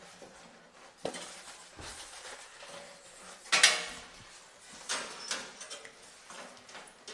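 Metal wire rack of an electric toaster oven being slid and knocked in its side rails, with scattered metallic clicks and scrapes; the loudest clatter comes a little past halfway, with another shortly after.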